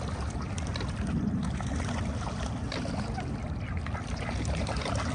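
Lake water splashing and trickling as a crowd of waterfowl scramble for bread thrown onto it: many small scattered splashes over a steady low rumble.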